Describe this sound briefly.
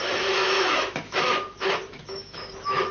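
A cordless drill drives a long screw through a plastic bottle's neck into a bicycle frame, in short bursts with squeaks of the plastic. Later comes a fast run of scraping and rubbing on plastic.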